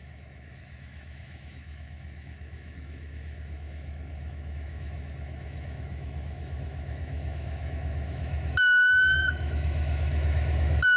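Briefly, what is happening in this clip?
CFR class 64 GM diesel locomotive approaching with its engine growing louder.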